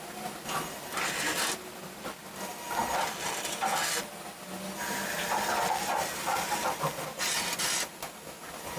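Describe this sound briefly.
Small Cubelets-and-LEGO robot at work: short, irregular bursts of faint whirring and scraping as its motors move it and plastic blocks are shifted across the table.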